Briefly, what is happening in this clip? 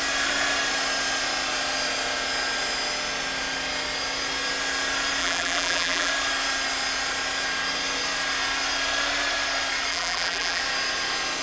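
Electric rotary polisher with a foam buffing pad running steadily as it rubs out freshly colour-sanded paint on a car bonnet with compound, its motor holding a steady pitch.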